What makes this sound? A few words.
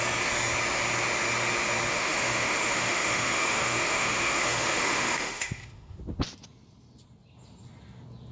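vacuum pump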